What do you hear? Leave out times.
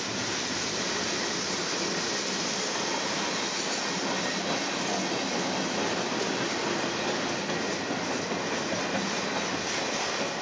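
Freight cars of a Union Pacific merchandise train rolling steadily past, steel wheels rumbling on the rails.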